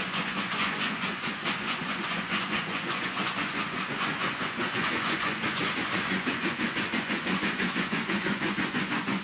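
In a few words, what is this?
steam train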